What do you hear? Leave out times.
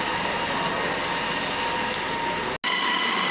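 Helicopter flying past: a steady rushing noise with a level whine.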